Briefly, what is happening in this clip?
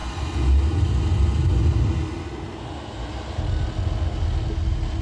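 Small centrifugal blower fan running at full speed: a steady rushing of air with a whine of several steady tones. Its outlet is held against a sealed airflow test chamber to build static pressure.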